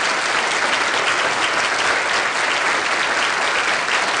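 Audience applauding loudly and steadily, many people clapping at once.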